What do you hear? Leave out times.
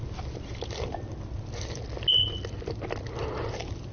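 Close-miked ASMR eating sounds of spicy instant noodles being slurped and chewed: soft mouth clicks and wet noise.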